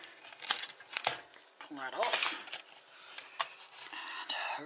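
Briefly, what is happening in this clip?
Irregular clicks, clinks and rattles of hands and tools working small metal parts and cables inside an opened satellite receiver's metal case.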